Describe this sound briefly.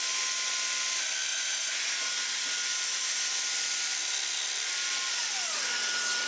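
Festool Domino joiner motor spinning up and running steadily with its dust extractor while plunge-cutting mortises into solid oak.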